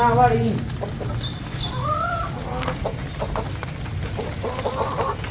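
Domestic chickens clucking softly as they move, with one drawn-out rising-and-falling hen call about one and a half seconds in.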